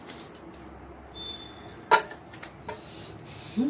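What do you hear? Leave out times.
Aluminium foil crinkling and rustling in irregular bursts as it is folded and pressed around a cardboard cake board.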